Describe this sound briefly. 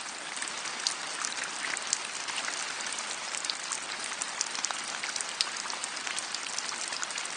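Water splashing and pattering: a steady hiss of many small drops.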